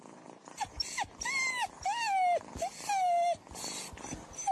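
A pet's short whining cries, about seven in a row, each rising and then falling in pitch.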